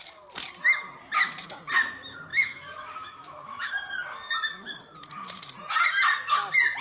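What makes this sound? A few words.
puppy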